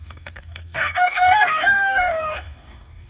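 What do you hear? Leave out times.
Chickens pecking feed from a dish, beaks ticking against it many times, with soft clucks.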